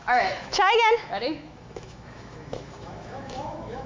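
A woman's voice in two short laughing bursts in the first second or so, then low room sound with faint murmured talk.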